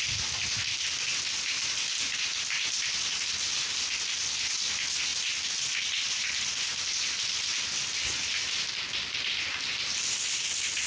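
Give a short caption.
Heavy rain falling steadily: a dense hiss of countless drops.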